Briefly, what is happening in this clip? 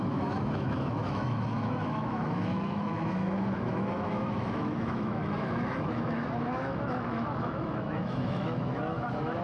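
A pack of banger racing cars running together on the track, many engines overlapping and rising and falling in pitch as they rev.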